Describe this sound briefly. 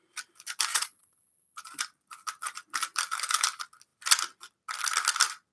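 Cubicle GTS3 LM speedcube being turned quickly by hand.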